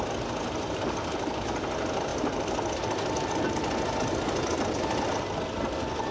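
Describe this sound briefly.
OO gauge model of an LNER Sentinel steam shunter running slowly along the track with a tank wagon in tow: a steady whirr of its small electric motor and its wheels running on the rails.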